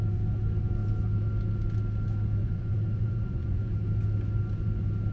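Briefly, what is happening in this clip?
Steady low rumble in the cabin of a Boeing 777-200 airliner taxiing to the gate after landing, with a thin steady whine above it.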